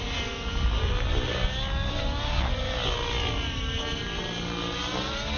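Radio-controlled 3D aerobatic helicopter flying low passes, its rotor and motor whine sweeping up and down in pitch as it flips, climbs and passes by.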